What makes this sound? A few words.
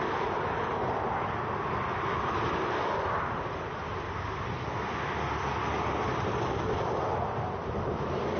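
earthmoving machinery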